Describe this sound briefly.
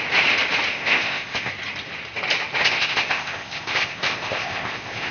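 Corrugated metal roof sheets rattling and banging under monkeys running and scrambling across them.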